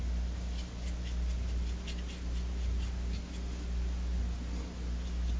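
A brush scratching in short, quick strokes against the body of an HO-scale model steam locomotive, brushing weathering powder downward into streaks. The strokes come in runs about a second in and again near the end, over a steady low hum.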